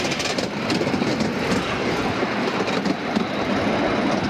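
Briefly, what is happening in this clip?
A 5-inch gauge miniature railway train running on a raised track, heard from on board: a steady rattle of wheels on rail with many quick irregular clicks.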